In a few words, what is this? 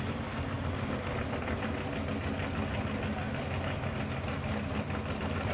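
truck engine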